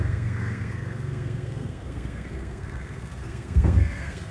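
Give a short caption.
Motorcycles passing on the street and crows cawing.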